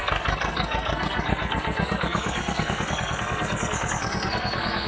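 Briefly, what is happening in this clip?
Small electric motors of homemade toy tractors running with a steady, rapid rattle while one tractor pulls another out of the mud.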